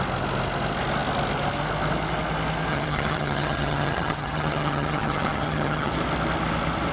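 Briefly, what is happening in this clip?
Perkins six-cylinder diesel engine of a 1984 Massey-Ferguson 3545 tractor idling steadily.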